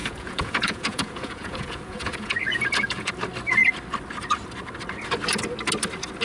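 Irregular sharp clicks and knocks of hands working a plastic rain diverter into a galvanized metal downpipe, pushing and settling the parts in place.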